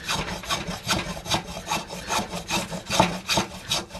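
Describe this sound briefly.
Spokeshave shaving a wooden decoy blank in rapid, repeated short strokes, each a dry scrape of the blade across the grain.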